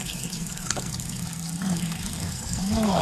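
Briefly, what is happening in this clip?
Small birds chirping and calling repeatedly with short high notes, over a low steady hum and a few soft voices.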